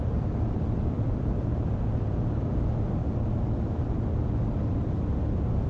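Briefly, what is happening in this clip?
Van's RV-9A light aircraft in flight: its piston engine and propeller drone steadily, under heavy wind rush on the outside-mounted camera.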